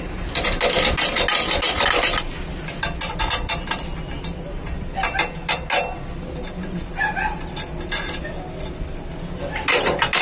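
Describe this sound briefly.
Hand wrench turning nuts on a moped's rear carrier mounts: bursts of quick metallic clicking and clinking as the wrench works back and forth, with quieter pauses between bursts.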